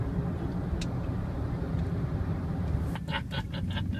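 Road and engine noise inside a car cruising on a highway: a steady low rumble. About three seconds in it gives way to a quick run of six or seven short, pitched pulses, about five a second.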